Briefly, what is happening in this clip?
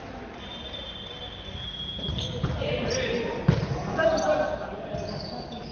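Volleyball rally in a gym with a hardwood floor: sharp slaps of the ball being hit.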